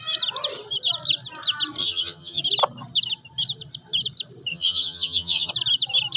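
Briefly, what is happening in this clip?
A brood of chicks peeping nonstop in a high, rapid chatter with a few short pauses.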